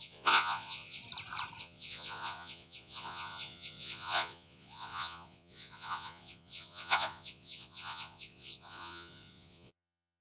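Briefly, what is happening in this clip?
Red lentils being rubbed and swished by hand in water in a steel bowl.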